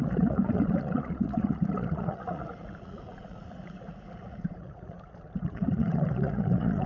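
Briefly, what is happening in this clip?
Scuba diver breathing through a regulator underwater.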